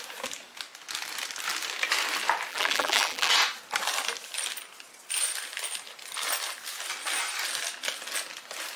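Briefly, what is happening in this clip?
Plastic bags crinkling and rustling while small wooden and plastic toy-workbench parts rattle and clatter against each other and the cardboard box as they are unpacked.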